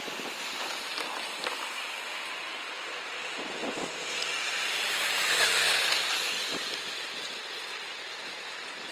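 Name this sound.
car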